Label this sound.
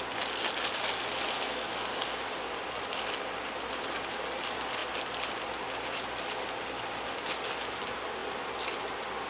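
frying food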